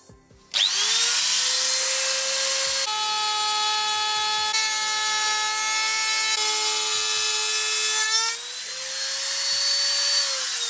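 A palm router is switched on about half a second in and spins up with a rising whine. It runs steadily while cutting a groove along a pine drawer side for the drawer bottom, its pitch sagging slightly through the middle of the cut. It is switched off near the end and winds down with a falling whine.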